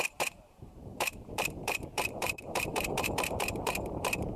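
Airsoft pistol firing about sixteen sharp, snapping shots: three in quick succession, then after a short pause a steady string of about four shots a second. A rushing noise rises underneath from about a second in.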